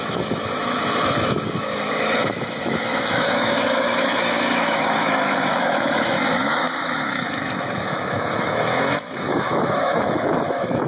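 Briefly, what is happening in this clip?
Homemade mobility scooter's 98cc two-stroke lawnmower engine running as it is ridden along, growing louder as it approaches. Its note rises and falls with the throttle.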